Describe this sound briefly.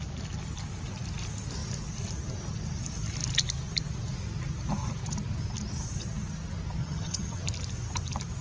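Macaque handling a crinkly plastic snack bag: scattered rustles and crackles.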